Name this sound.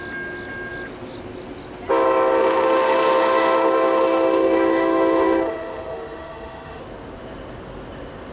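train horn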